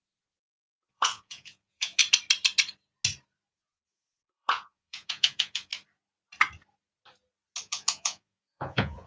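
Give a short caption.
Plastic toy fruit and vegetable pieces being handled: short clusters of clicks, knocks and rattling clatter as they are picked up, knocked together and set down on a wooden toy cutting board, with silent gaps between the bursts.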